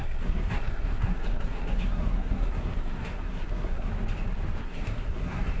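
Cabin noise inside a moving bus: a steady low engine drone and road rumble, with a few sharp clicks and knocks from the cabin.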